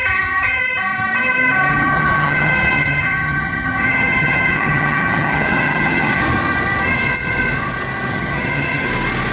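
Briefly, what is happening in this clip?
Dutch ambulance two-tone siren in 'versneller' mode, switching rapidly between a high and a low tone.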